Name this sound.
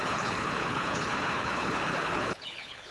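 birds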